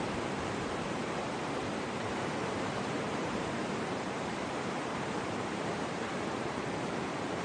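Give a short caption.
White-water rapids of a fast river rushing over boulders in a narrow rock gorge.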